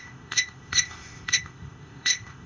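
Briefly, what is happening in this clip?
Buttons on a FITFORT 4K action camera being pressed, each press a short clicking beep. A few presses come spaced apart.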